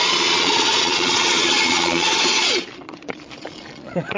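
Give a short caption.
Crazy Cart's 500-watt electric motor spinning the front drive wheel against asphalt while the cart is held in place.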